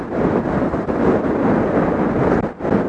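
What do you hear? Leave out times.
Wind rushing over the microphone of a camera carried by a skier going downhill, mixed with the hiss of skis on packed snow. The noise surges and eases throughout.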